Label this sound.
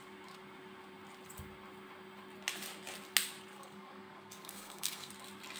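plastic wrap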